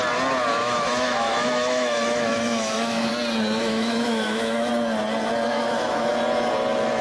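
30 hp outboard engine of a tunnel-hull racing boat running at speed. The engine note wavers up and down in pitch for the first few seconds, then holds steadier.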